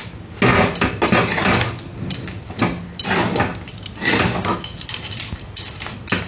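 Metal spatula scraping and clicking against a metal kadhai in quick, irregular strokes, stirring a thick, crumbly mix of ground peanuts and milk powder into sugar syrup.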